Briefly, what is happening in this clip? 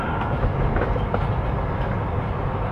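Steady low rumble of a semi-truck's diesel engine and rolling noise, heard from inside the cab while it drives slowly across the yard.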